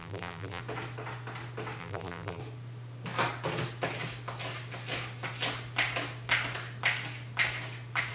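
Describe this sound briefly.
Persian cat scratching and digging in cat litter inside a covered plastic Booda Dome litter box.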